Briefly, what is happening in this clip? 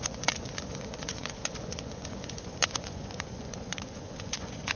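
A fire crackling.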